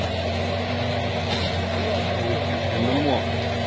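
Engine of the crane hoisting a car out of the water, running steadily under load with a constant low hum. A man's voice comes in briefly about three seconds in.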